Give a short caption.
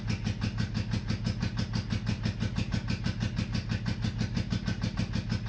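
1984 Honda Shadow 700's V-twin engine running steadily with a fast, even pulsing beat.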